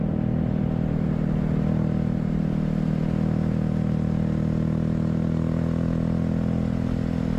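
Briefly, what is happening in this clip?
A 2020 Honda Grom's 125cc single-cylinder engine running at a steady engine speed while the motorcycle is ridden.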